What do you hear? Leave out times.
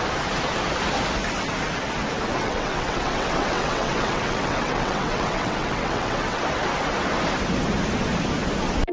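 Whitewater of a long machine-made wave in a surf pool, rushing steadily.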